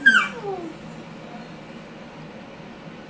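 A young child's brief high-pitched squeal, sliding sharply down in pitch, about half a second in.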